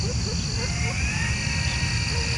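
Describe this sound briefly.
Hens clucking softly in a run of short calls.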